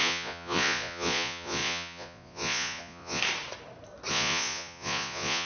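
Airsoft AUG-style rifle firing single shots in quick succession, about a dozen at roughly two a second. Each is a sharp snap followed by a short hiss.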